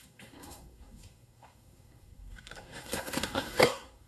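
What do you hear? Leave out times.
Hands handling plastic toy containers and slime over a glass dish: irregular clicks, scrapes and rustles as cases are opened and slime and glitter are added, with a few louder knocks.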